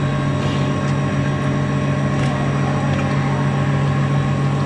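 Steady low machine hum with a few faint soft clicks.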